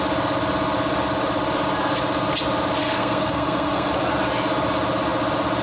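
A steady, slightly pulsing engine hum from a running machine. About two and a half seconds in come one or two light taps, as a wooden hammer handle knocks a piston through a ring compressor into its cylinder bore.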